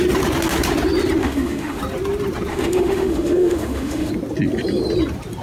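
Domestic pigeons cooing continuously, low repeated warbling coos overlapping from several birds, with two sharp clicks in the first second.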